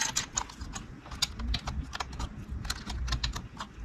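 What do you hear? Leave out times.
Plastic keycaps being pressed back onto a Corsair K95 RGB Platinum mechanical keyboard's switches and handled on the bench.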